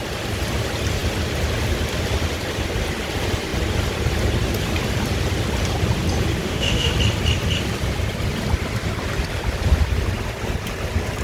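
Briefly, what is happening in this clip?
Heavy, steady rain falling on trees and tiled roofs, with wind gusts rumbling on the microphone.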